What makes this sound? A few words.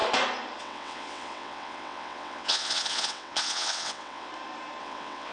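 welder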